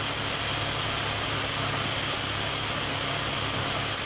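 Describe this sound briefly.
Motorcycle riding at highway speed, heard from on board: a steady engine hum under loud, even rushing of wind and road noise.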